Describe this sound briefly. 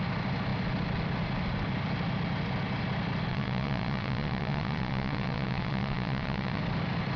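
2018 International A26 12.4-litre inline-six diesel engine idling steadily, heard up close in the engine bay.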